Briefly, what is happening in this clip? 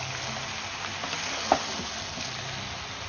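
Spiced masala sizzling steadily in a frying pan as chunks of bottle gourd are added and moved about with a wooden spatula, with a few sharp knocks against the pan.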